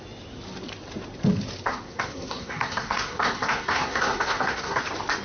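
A dull thump, then a small group of people clapping, irregular and getting denser toward the end.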